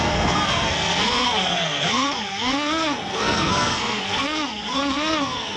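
FPV racing quadcopter's brushless motors and propellers whining over a steady hiss, as heard by the onboard camera, the pitch rising and falling quickly with each throttle punch and turn. Near the end the whine stops abruptly and a few sharp knocks follow.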